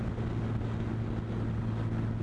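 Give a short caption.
Sinnis Outlaw 125cc motorcycle engine holding a steady cruising note at speed, with wind and road rush over the microphone.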